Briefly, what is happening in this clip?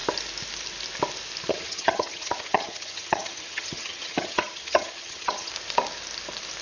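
Sliced onions frying in hot desi ghee in an aluminium pot: a steady sizzling hiss with irregular sharp crackles and ticks as a wooden spoon works them in.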